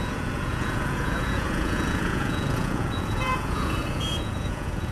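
Suzuki Gixxer SF motorcycle riding in city traffic: engine running under a steady rush of wind on the microphone, with brief horn beeps from the traffic about three and a half seconds in.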